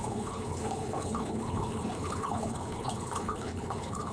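Used frying oil trickling slowly from a tilted frying pan into a ceramic pot: a faint, steady pour with small ticks.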